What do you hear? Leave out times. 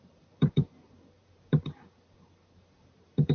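Scattered sharp clicks, several in quick pairs.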